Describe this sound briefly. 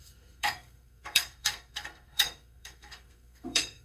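Steel wrench clicking and clinking against a nut and the metal bracket of a Sheldon lathe's belt drive as the nut is worked loose to slacken the drive belt. Irregular light metallic clicks.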